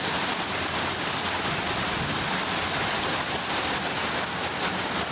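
Shallow whitewater rapids rushing over a smooth rock riverbed close by: a loud, steady rush of water.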